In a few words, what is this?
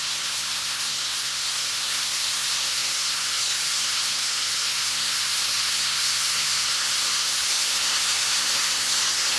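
model train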